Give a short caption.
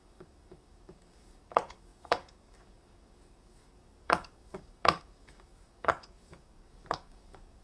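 Silicone bubbles of a Go Pop fidget popping toy pressed through by fingertip one at a time, each giving a short, sharp pop.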